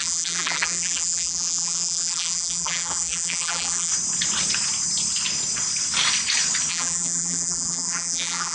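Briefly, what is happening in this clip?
Steady high-pitched chorus of insects, with scattered sharp clicks.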